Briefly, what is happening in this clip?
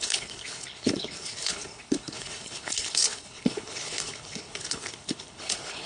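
Brussels sprouts being snapped off the stalk by gloved hands and dropped into a plastic crate.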